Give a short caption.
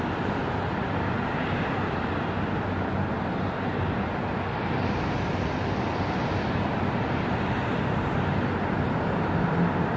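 Continuous low rumbling from a thunderstorm: distant thunder rolling steadily, with no single sharp clap.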